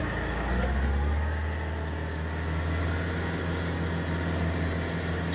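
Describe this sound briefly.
Antonio Carraro TC5800F tractor's engine running under load while driving its offset flail mower, heard from inside the cab.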